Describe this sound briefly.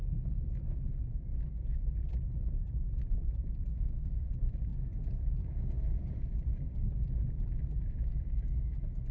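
Car driving, a steady low road and engine rumble throughout.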